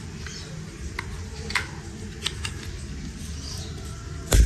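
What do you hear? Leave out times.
Hands handling items during an unboxing.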